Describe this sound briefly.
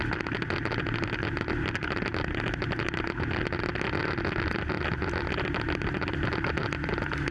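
Motorcycle running at steady highway speed, its engine a steady hum under wind rush.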